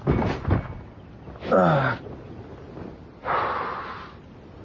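A man's wordless effort sounds: a short breath near the start, a groan that falls in pitch about two seconds in, then a long breathy sigh near the end.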